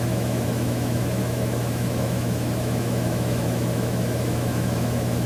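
Steady low hum over a faint even hiss, with no distinct strokes or knocks standing out.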